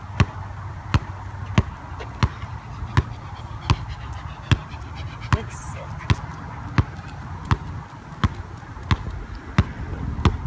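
A large ball bounced repeatedly on asphalt: about sixteen sharp smacks at an even pace of roughly three every two seconds, stopping near the end.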